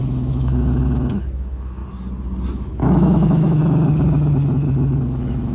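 Small dog growling with its teeth bared in long, low growls: one ends about a second in, and another starts about two and a half seconds in and lasts about three seconds.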